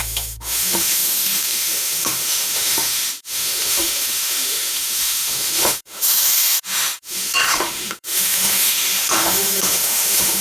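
Baby corn and onions sizzling in oil in a frying pan while a spatula stirs them, scraping and clicking against the pan. The sizzle breaks off abruptly several times.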